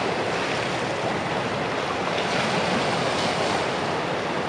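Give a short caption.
Steady wash of small waves on open water, swelling gently now and then.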